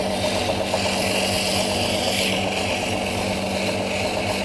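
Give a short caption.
Small electric lathe motor running with a steady hum while sandpaper is pressed against a spinning walnut pen blank, giving a steady sanding hiss.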